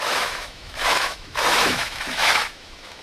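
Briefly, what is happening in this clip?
Hand saw cutting on sawhorses.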